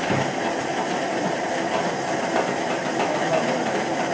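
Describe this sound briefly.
Two handheld gas torches burning steadily into a small firebrick forge, heating a steel knife blade to temperature for hardening.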